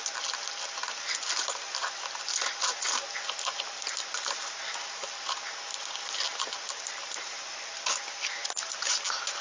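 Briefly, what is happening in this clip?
Potting soil crunching and rustling as small sedum plants are pressed into a glazed ceramic pot by fingers and a bamboo stick, with scattered sharp clicks and taps.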